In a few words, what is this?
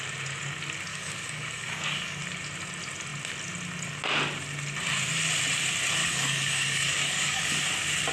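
frying pan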